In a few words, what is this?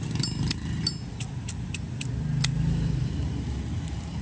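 lighter lid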